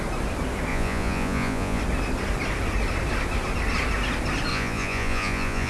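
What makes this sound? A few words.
crow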